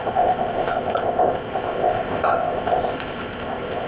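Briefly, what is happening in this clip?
Spatula scraping and tapping against a mixing bowl as a thin flour, egg and milk batter is stirred smooth: irregular knocks and scrapes.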